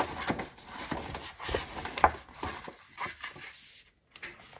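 Paper and plastic sheet protectors rustling and crinkling as ring-binder pages are turned and a printed recipe sheet is slid into a sleeve, with a few light taps. It grows quieter after about three seconds.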